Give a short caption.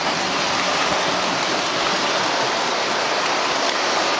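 O-gauge model trains running on the layout.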